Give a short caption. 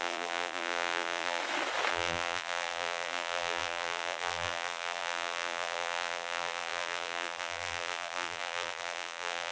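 Heavy rain falling steadily, a dense even hiss of rain on surfaces.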